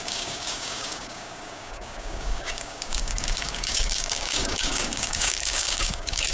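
Foil wrapper of a 2021 Panini Contenders football card pack crinkling as it is torn open and handled, a run of quick, faint crackles that starts about two and a half seconds in.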